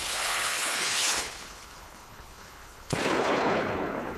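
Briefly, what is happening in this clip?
Pyroland Ignis ball-shell rockets firing.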